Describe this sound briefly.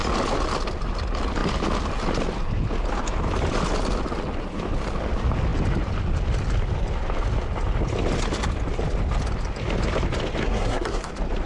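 Steady wind buffeting an action camera's microphone while riding a bike, with deep rumble and a few knocks from bumps along the way.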